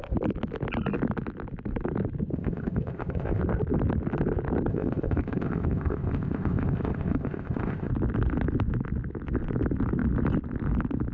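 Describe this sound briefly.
Waterfall pouring straight onto an action camera.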